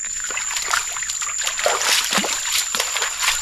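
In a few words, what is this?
water splashing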